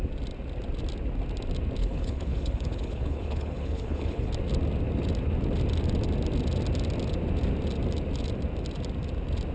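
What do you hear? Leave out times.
Car rolling down a rough dirt and gravel track: a steady low rumble from the tyres and body on the uneven surface, with a constant patter of small clicks and rattles from loose stones and the car shaking.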